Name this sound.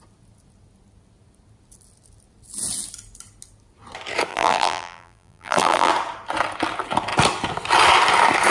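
cardboard box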